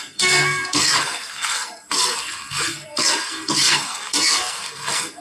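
Popped corn being tossed and stirred in a large metal kadai with a wooden spatula: dry rustling of the popcorn and the spatula scraping the pan, in repeated strokes about once or twice a second.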